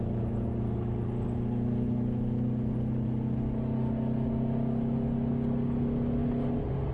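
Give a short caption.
VW Beetle's 1835 cc air-cooled flat-four engine pulling at about 90–100 km/h, heard from inside the cabin as a steady drone whose pitch changes little.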